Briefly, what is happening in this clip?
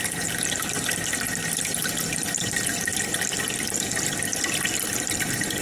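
Aquarium water trickling and bubbling steadily, full of tiny drips and pops.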